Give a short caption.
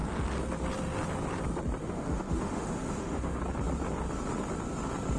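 Wind buffeting the microphone of a moving motorcycle, a loud steady rush over the low rumble of the engine and tyres on the road.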